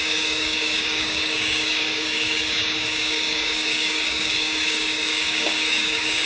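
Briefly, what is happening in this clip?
Argon TIG welding arc laying a capping pass on pipe: a steady hiss with a faint constant hum under it.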